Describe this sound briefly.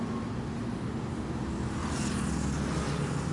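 City road traffic.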